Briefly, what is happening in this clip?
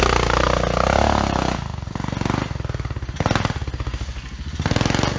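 Trail motorcycle engines revving, their pitch climbing and falling again and again as the throttle is worked, with more than one bike running at once in places.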